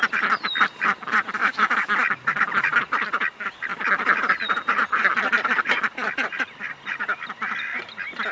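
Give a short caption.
A flock of domestic ducks quacking continuously, many short calls overlapping in a busy, unbroken chatter.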